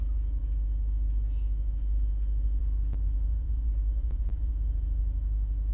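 Steady low rumble of background noise with a faint hum over it, and a few sharp computer mouse clicks scattered through it.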